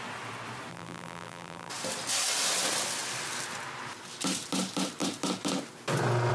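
White grains poured with a short rushing hiss into the steel hopper of an electric grain mill, then six quick knocks as the plastic basket is knocked against the hopper. About six seconds in, the mill's motor switches on with a loud steady hum.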